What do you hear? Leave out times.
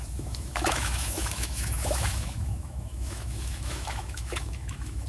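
Hand digging in the wet mud and water of a crab burrow: scattered small splashes, squelches and clicks, with rice stalks rustling.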